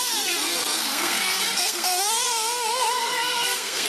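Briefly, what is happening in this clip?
Several nitro RC off-road race cars' small engines running together, their pitch rising and falling over and over as they accelerate and back off, the notes of different cars overlapping.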